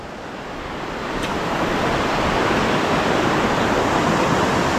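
A steady outdoor rushing noise, like wind or flowing water, that swells over the first two seconds and then holds steady. A single faint click comes about one and a half seconds in.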